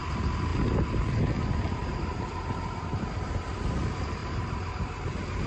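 Boat engine running steadily with a low rumble and a faint steady whine, under wind buffeting the microphone.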